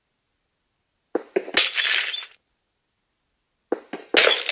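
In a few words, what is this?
glass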